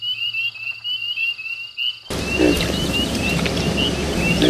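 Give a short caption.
Frog chorus.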